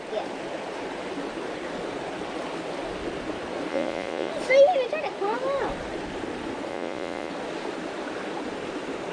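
Steady rush of a shallow rocky creek running over stones, with a short burst of voice about four and a half seconds in.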